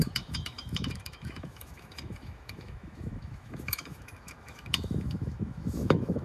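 Small metal clicks and clinks of a steel hitch pin and hairpin cotter clip being handled and fitted into a plastic cart bracket, with low rubbing and bumps of the hand-held camera being handled.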